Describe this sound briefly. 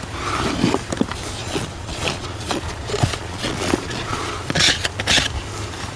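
Metal hand tool scraping, picking and prying at packed dirt and rock, in irregular clicks and short scratches.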